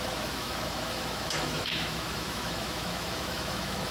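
Steady background hum of a snooker hall, with two short sharp clicks close together about one and a half seconds in.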